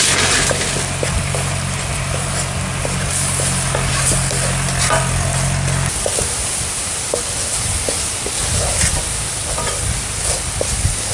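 Metal spatula scraping and tapping against an iron kadai as a wet coconut, sugar and semolina laddu mixture is stirred over a wood fire, with a soft sizzle as the water cooks off and the sugar melts.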